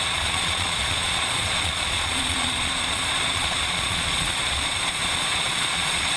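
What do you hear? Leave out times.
Steady wind rush over a hood-mounted camera's microphone as a car runs at speed, with a low rumble from the car underneath that swells and eases.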